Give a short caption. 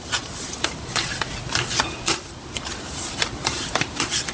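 A deck of oracle cards being shuffled by hand: an irregular run of soft, sharp card clicks and snaps as the cards slip against one another.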